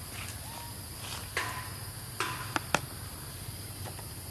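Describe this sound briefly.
Outdoor insect chorus, a steady high-pitched buzzing, with about half a dozen sharp clicks and knocks scattered through it.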